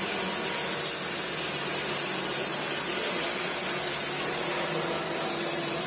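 Steady, even hiss of workshop air machinery with a faint hum underneath.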